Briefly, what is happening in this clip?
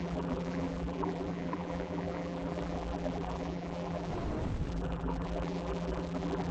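4WD radio-controlled off-road racing cars running on a dirt track: a steady din of several motors whining together, their pitch wavering up and down as the cars accelerate and brake.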